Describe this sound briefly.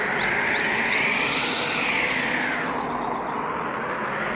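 Steady rushing background noise.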